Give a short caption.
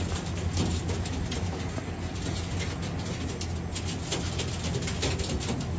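Baghdadi pigeons cooing, with many short sharp clicks scattered throughout.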